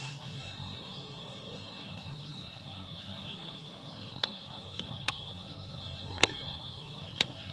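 Crickets trilling steadily in one high, unbroken tone, over a low steady drone. Five sharp clicks or snaps come in the second half, the loudest about six seconds in.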